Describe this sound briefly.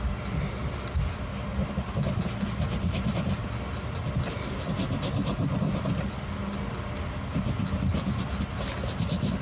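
Colouring on paper by hand: faint, quick back-and-forth scratching strokes of a colouring stick rubbing across the sheet.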